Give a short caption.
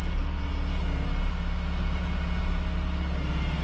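Volvo excavator's diesel engine running steadily, heard from inside the cab as a low drone.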